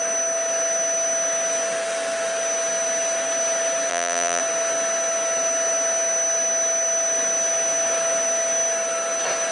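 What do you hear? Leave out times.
Vacuum cleaner switched on.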